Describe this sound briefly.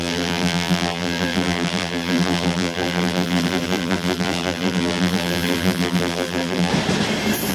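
Freight train of covered hopper wagons rolling past close by, its wheels clattering over the rail joints in a steady clickety-clack.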